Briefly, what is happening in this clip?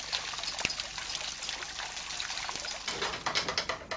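Water trickling and pouring through a water-driven pendulum clock, with scattered irregular clicks.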